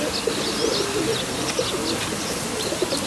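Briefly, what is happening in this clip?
Many racing pigeons cooing together in the crates of a pigeon transporter truck, overlapping coos without a break. Short, high chirps of small birds sound now and then above them.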